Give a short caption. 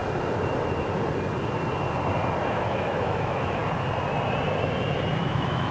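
Jet engines of Avro Vulcan delta-wing bombers in flight, a continuous jet noise.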